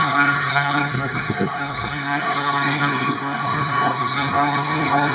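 6 HP liquid-cooled Polini two-stroke pocket-bike race engine pushing a kayak along under power, buzzing steadily at constant revs.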